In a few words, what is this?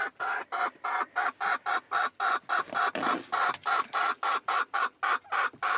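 chicken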